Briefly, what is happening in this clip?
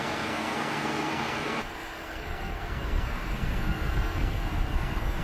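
Valtra tractor's diesel engine running.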